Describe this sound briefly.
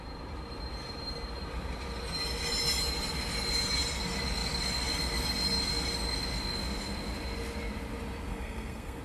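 FS E652 electric locomotive starting from standstill with a loaded car-carrier freight train, running slowly past.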